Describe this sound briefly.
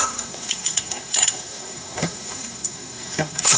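Irregular metallic clinks and knocks of a drift against a truck's rear-axle spindle nut, nudging it a fraction of a turn so the lock key drops into place.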